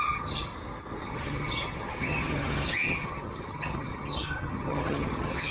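A cockatiel giving a handful of short, faint chirps, scattered about a second apart.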